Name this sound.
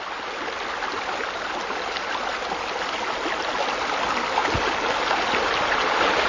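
water feature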